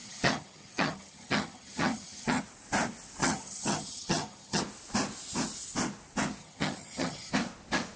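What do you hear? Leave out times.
LMS 'Black Five' 4-6-0 steam locomotive 45337 starting a train: a loud steady hiss of steam.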